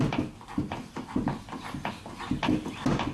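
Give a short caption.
Blue corrugated plastic hose being pushed onto a fitting and a hose clamp tightened on it with a hand tool: irregular clicks, knocks and rattles all the way through, with a few louder sharp knocks.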